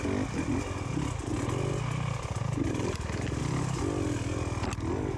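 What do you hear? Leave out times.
Enduro motorcycle engine being ridden off-road, its revs rising and falling over and over in short bursts.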